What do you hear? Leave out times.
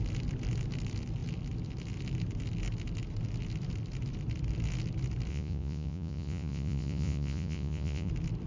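A car driving on a slushy, snowy road: a steady low rumble of engine and tyres, with scattered ticks and spatters from the wet road surface.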